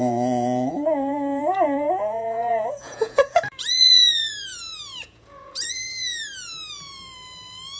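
A dog howling in a drawn-out, wavering 'singing' voice for about three seconds. After a few sharp clicks, a kitten gives two long, high-pitched meows that rise and then slide down in pitch, the second one longer.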